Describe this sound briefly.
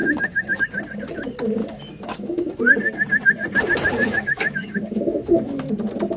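Racing pigeons cooing around the loft, a low rolling murmur that goes on throughout. Over it come two fast, even trills of chirps held at one pitch.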